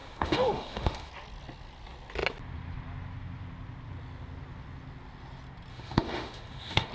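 A BMX bike's pegs and tyres knocking on a concrete skatepark ledge during a grind and the drop-off: a run of sharp knocks with a short scrape about half a second in, the loudest right at the start and near six and seven seconds in.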